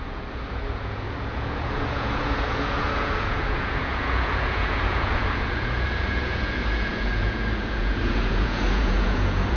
Xida Rd., East Dist., Hsinchu City - the underground passage
Walk through the underground passage, Traffic sound
Hsinchu City, East District, 新竹市西大路人行地下道, January 2017